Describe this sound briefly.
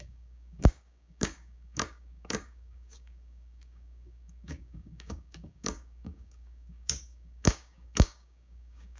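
Clear glue-based glitter slime being stretched and squished by hand, giving irregular sharp wet clicks and pops.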